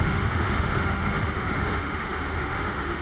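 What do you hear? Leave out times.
1985 Suzuki GS700ES air-cooled inline-four motorcycle running at road speed, with wind rushing over the microphone.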